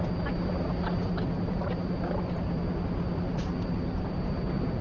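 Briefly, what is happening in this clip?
Semi-truck diesel engine slowing down and settling to a steady idle.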